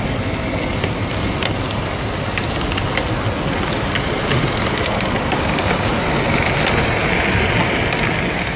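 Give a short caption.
HO-scale model diesel locomotive rolling past on its track: a steady running noise of motor and wheels that swells and fades, with scattered sharp clicks as the wheels cross the rail joints.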